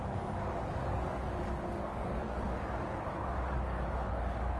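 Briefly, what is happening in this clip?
Steady roar of multi-lane highway traffic, tyres and engines of passing cars and trucks.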